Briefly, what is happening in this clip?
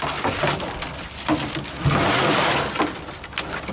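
Uprooted trees' branches rustling and scraping as they are handled and loaded into a truck.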